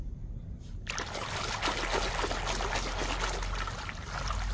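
Water running and splashing over a muddy toy truck as it is washed, starting suddenly about half a second in and easing off near the end, over a steady low rumble.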